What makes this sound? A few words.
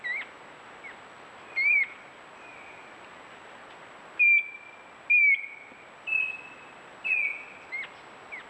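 bird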